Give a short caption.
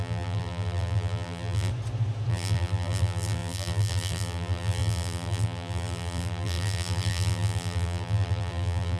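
Light scattered clicks and clatter of food and containers being handled at a kitchen counter and sink, over a steady low hum.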